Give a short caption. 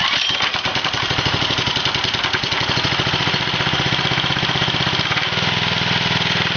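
Small pull-start engine of a homemade belt-driven alternator generator being started: a few clicks and knocks.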